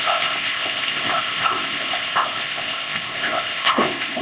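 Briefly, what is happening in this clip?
Sliced onions, curry leaves and dried red chillies frying in hot oil in a nonstick pan, a steady sizzle. A spatula stirring them gives a few short taps and scrapes scattered throughout.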